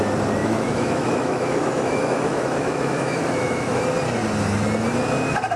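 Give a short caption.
Car engine driven hard on a snow and ice track.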